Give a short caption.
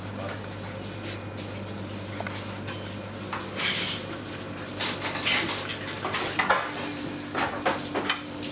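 Beef onglet sizzling as it sears in a very hot pan, over a steady low hum, with scattered clanks of the pan and metal utensils.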